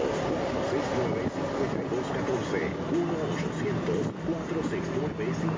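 Indistinct voices talking over the steady road and engine noise of a moving car, with a low hum coming in about two-thirds of the way through.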